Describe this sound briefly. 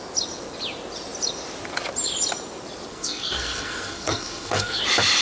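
Knocking on a wooden double door: three quick knocks.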